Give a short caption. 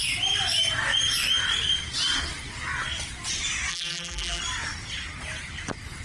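Birds calling: many short chirps and squawks.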